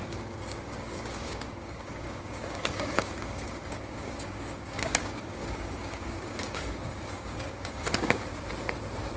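A flock of Ödemiş süslüsü fancy pigeons feeding, with a steady low cooing, a brief flutter of wings at the start and a few sharp taps scattered through.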